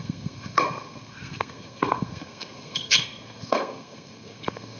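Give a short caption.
A tennis ball hit with a racket against a practice backboard over and over.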